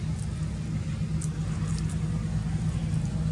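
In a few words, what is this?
engine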